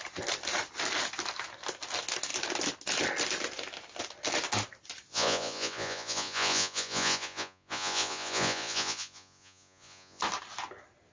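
Clear plastic packaging of a cross-stitch kit crinkling and rustling as it is handled and opened and its contents are pulled out. The crackling is dense and irregular, then thins to a few scattered rustles in the last few seconds.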